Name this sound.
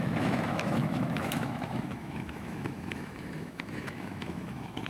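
inline skates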